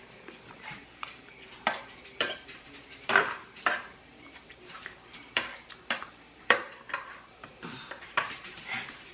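A fork clinking and scraping against a plate while scooping up rice, in irregular sharp taps and short scrapes.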